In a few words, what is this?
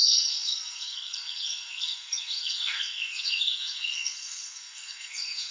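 bird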